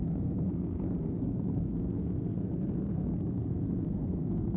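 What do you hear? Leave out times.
Steady, loud low rumble of jet engines and airflow heard inside an airliner's cabin in flight, with a couple of faint clicks.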